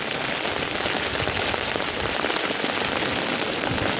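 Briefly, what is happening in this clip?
Steady rain falling on a fishing shelter and waterproof clothing.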